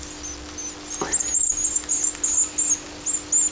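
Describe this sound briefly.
Nestling European goldfinches begging for food: many short, high-pitched cheeps, one after another.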